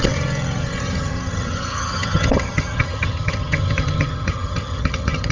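Paintball markers firing: a sharp pop just after the start and a heavier thump about two and a half seconds in, then a fast, even run of fainter pops, about five a second, through the second half. A steady low hum runs underneath.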